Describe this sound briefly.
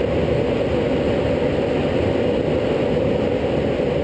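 Steady rush of air streaming over a glider's canopy and fuselage in flight.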